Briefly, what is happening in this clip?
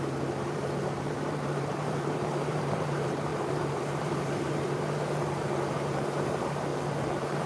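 Personal watercraft (jet ski) engine running at speed under the rider, a steady drone over rushing water and wind on the microphone.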